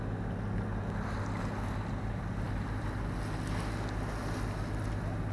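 Sailboat's inboard engine running at a steady pace while motoring, with water rushing along the hull and wind buffeting the microphone. Near the end the engine hum abruptly gets louder.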